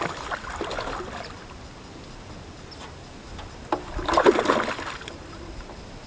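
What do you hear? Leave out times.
Bass splashing and thrashing at the water's surface, hooked on a jigger pole's short line beside the boat. The splashing comes in repeated bursts.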